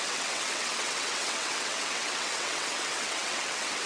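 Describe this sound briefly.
Steady rushing of Shirahige Falls, spring water pouring down the cliff into the river below.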